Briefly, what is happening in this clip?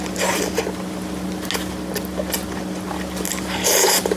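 A person eating close to the microphone: chewing, biting and wet mouth smacks, with scattered small clicks.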